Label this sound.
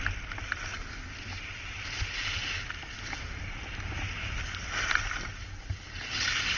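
snow carving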